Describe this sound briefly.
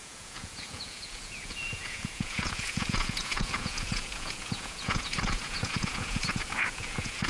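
Bicycle rattling and knocking as it is ridden over a bumpy dirt-and-gravel forest trail. The knocks are irregular, start faint and grow louder and busier as the ride picks up speed.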